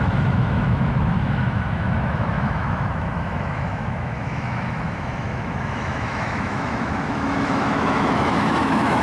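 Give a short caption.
Airbus A320's twin turbofan engines at takeoff power as the jet runs down the runway, lifts off and climbs away.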